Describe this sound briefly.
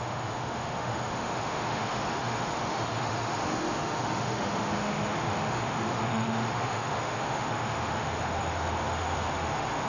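Crickets singing in one steady, continuous high-pitched trill over a faint background hiss.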